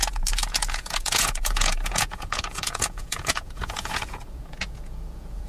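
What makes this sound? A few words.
vending machine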